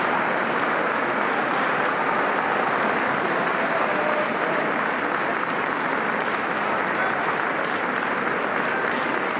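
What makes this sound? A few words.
crowd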